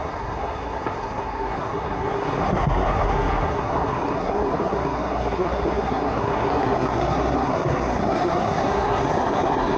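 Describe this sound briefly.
A motor vehicle passing at a distance.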